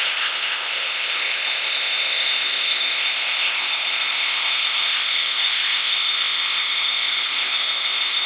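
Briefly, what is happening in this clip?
WORX Hydroshot 40-volt cordless pressure washer triggered on, its electric pump whining steadily under a dense hiss of the water jet spraying.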